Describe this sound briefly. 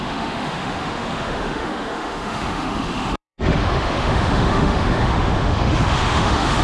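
Small waves breaking and washing up a sandy shore, with wind rumbling on the microphone.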